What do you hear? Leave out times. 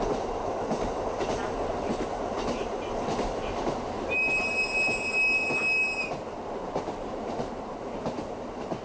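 KiHa 54 diesel railcar running at speed, heard from inside the cabin: a steady running noise of the engine and the wheels on the rails, with light clicks over the rail joints.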